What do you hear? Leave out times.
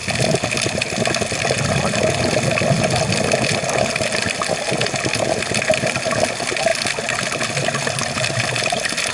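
Underwater ambient noise heard through a camera's waterproof housing: a steady muffled water rush with crackling.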